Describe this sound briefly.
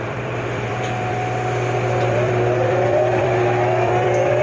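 Floating crane's engine and winch machinery running with a steady hum.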